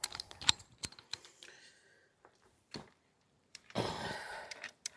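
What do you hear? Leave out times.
Metal tools and parts clinking and tapping.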